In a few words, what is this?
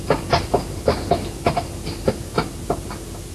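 spoon stirring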